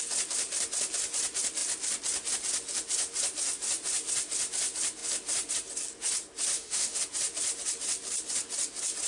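Seasoning rattling in a large plastic shaker jar of lemon pepper, shaken hard over raw chicken wings in a bowl at about five shakes a second. There is a short break about halfway, and the shaking stops near the end.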